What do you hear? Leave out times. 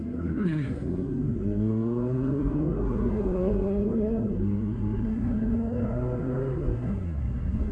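KTM 390 Adventure's single-cylinder engine accelerating hard through the gears.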